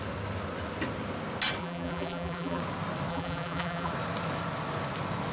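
Steady running noise of the moving Glacier Express, heard inside its galley car, with a short sharp clink of dishes about one and a half seconds in.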